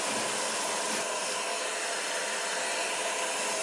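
A lathe spinning a small sanding disc, with a wooden tobacco pipe piece held against it: a steady sanding hiss over a faint motor whine.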